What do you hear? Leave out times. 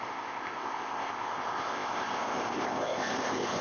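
CrossCountry Voyager diesel multiple unit coming along the platform and running close past.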